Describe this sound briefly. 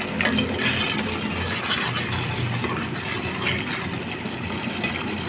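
Spoon stirring and scraping through spinach and minced meat frying in oil in a pot, with small clinks against the pot over a steady sizzle. The dish is at its final frying-down stage, its water nearly cooked off and the oil starting to separate.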